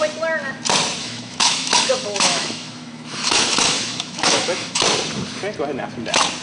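A handheld bite-work training stick smacking repeatedly during a tug with a young dog: about ten sharp cracks, unevenly spaced, with short gaps between them.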